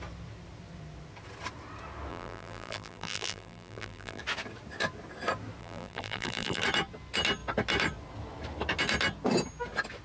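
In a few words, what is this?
power tool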